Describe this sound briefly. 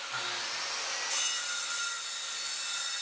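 Circular saw with a wood-cutting blade ripping a sheet of high-density polyethylene.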